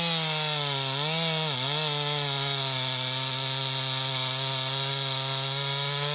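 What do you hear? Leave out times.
Stihl two-stroke chainsaw at high revs cutting through a felled teak trunk.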